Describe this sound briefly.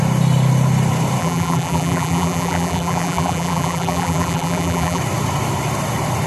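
Steady rush of water at a weir or sluice.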